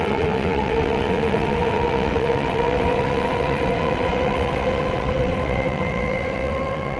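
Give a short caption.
W7 series Shinkansen pulling out and accelerating, its traction motors whining in two tones that rise steadily in pitch over the rumble of the cars rolling past.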